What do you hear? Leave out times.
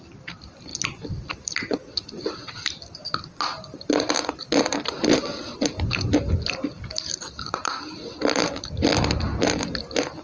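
Slate pencils bitten and chewed right at an earphone microphone.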